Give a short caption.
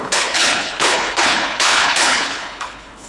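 Hand hammering of a sheet-metal car body panel over a shaping stake.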